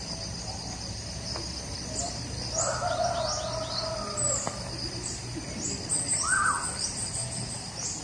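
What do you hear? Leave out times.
Evening chorus of insects and birds.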